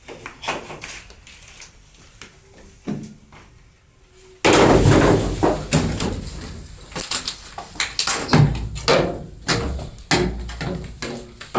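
Knocks and clatter of bamboo poles being moved and stepped on, a few light clicks at first, then much louder and busier from about four and a half seconds in.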